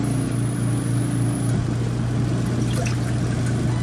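Superday portable twin-tub washing machine running its wash cycle: a steady motor hum with water sloshing as the tub churns a load of towels.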